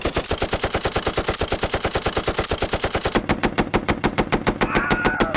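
Long, sustained automatic machine-gun fire, a rapid even string of shots at about eleven a second. About three seconds in it gives way to a slightly slower run of shots.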